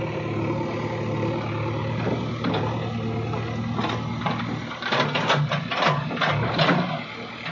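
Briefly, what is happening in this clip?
JCB 3DX backhoe loader's diesel engine running steadily as the backhoe digs.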